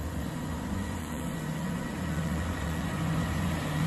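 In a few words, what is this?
diesel train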